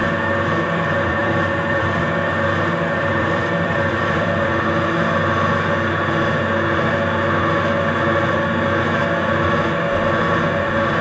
Mergenthalerring, Berlin, Deutschland - mobile concrete factory, pump
water pump at a mobile concrete factory, which was out of service because of a national holiday.
(SD702 AT BP4025)